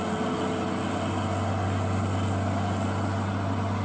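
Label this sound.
truck engine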